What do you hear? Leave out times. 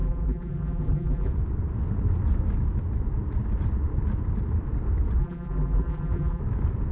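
Steady low rumble of wind on the microphone and tyre noise from a Kaabo electric scooter riding at about 15 mph, with a few faint clicks.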